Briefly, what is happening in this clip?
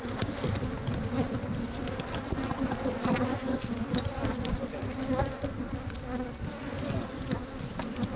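Honey bees buzzing in large numbers around an opened hive, a steady hum with single bees zipping close past. The colony is stirred up from the hive being opened and worked.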